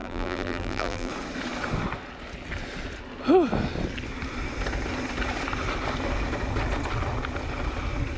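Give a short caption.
Wind buffeting the chin-mounted camera and tyres rolling over a dirt trail on a fast e-mountain-bike descent.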